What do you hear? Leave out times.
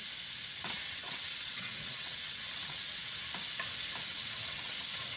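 Diced onion, garlic, celery, carrots and green beans sizzling in olive oil in a skillet while being stirred with a wooden spatula. The sizzle is steady, with a few light taps and scrapes of the spatula against the pan.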